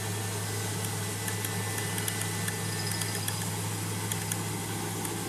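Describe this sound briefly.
Helicopter engine and rotor drone heard from inside the cabin during a sightseeing flight: a steady, even low hum over a constant rushing noise.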